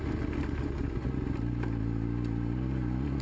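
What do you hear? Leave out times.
Motorcycle engine running while the bike is ridden along a rough dirt trail.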